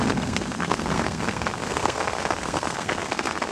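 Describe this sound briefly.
Steady rain-like hiss of water over the muddy rice field.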